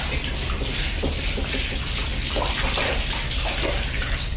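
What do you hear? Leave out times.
Water from a hose spraying and splashing onto a window air conditioner's compressor and condenser coil as they are washed, a steady hiss with a low hum underneath.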